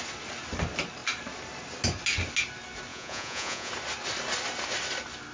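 Steel parts of a field-stripped 1911 pistol handled and set down on a bench mat: a few light metal clicks and knocks, the sharpest three in quick succession near the middle, followed by soft rubbing of a cleaning cloth.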